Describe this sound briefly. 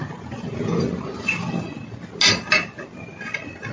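Metal clinks and knocks from bolts, washers and metal tubing being handled and fitted together while a printer stand's leg base is assembled.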